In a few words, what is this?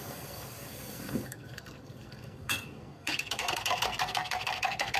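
cocktail shaker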